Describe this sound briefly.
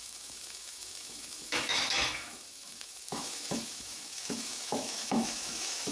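Wooden spatula stirring and scraping a chicken-and-cheese filling in a nonstick wok, over a steady sizzle.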